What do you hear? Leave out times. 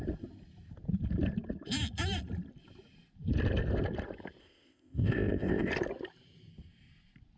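Scuba regulator breathing recorded underwater.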